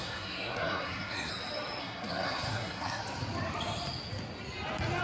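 Basketball bouncing on a gym floor in a series of low thuds, echoing in a large hall, with voices in the background. There is a sharp knock about four and a half seconds in, and a shout of "Go" at the end.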